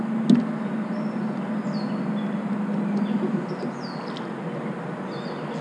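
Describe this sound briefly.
Fishing kayak under way along the bank.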